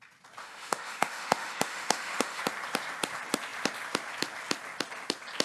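Audience applauding at the end of a talk. The applause starts about a third of half a second in, with a few sharp, louder claps standing out about three times a second over the steady clapping of the crowd.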